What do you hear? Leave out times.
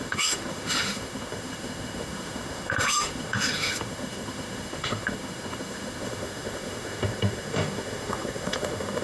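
Kitchen utensils clinking and knocking against dishes and bowls during food preparation, in scattered light clicks.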